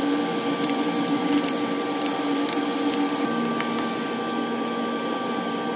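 Steady shop hum with scattered light metal clicks in the first half, from hand tools worked on a bare LS engine block.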